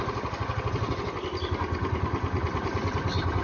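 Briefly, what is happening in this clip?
A small motorcycle engine running at low speed, a steady fast low throb with road and air noise over it.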